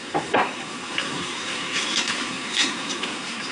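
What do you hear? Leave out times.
Kitchen utensils and containers being handled: clinks, knocks and scrapes in several quick clusters of sharp knocks, as ingredients are measured out and added to a pan.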